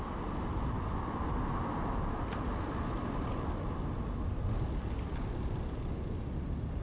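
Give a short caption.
Road traffic noise heard from a moving bicycle: a steady rush of passing vehicles over a deep, uneven rumble.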